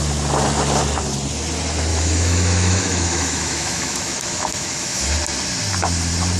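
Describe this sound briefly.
Rolling thunder.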